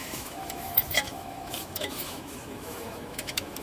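A motorcycle bash plate being held up and shifted into line against a Suzuki DR650's underside: scattered light clicks and taps, the sharpest about a second in.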